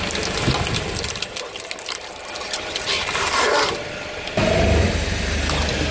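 Car tyre rolling onto a flexible aluminium duct and flattening it, the thin foil crinkling and crackling in many small clicks over the low hum of the car's engine. The engine hum jumps suddenly louder about three-quarters of the way through.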